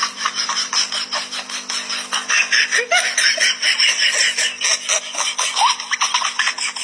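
People laughing in many short bursts, growing denser about two seconds in, over a steady low hum.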